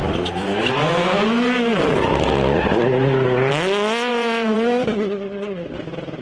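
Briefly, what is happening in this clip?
Rally cars' turbocharged four-cylinder engines revving hard, the pitch repeatedly rising and falling as they accelerate, lift and change gear, with tyres skidding on loose dirt.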